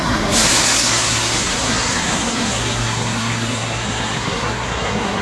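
Toei Mita Line subway train standing at the platform with its doors open: a steady low hum, joined about half a second in by a sudden hiss that then holds steady.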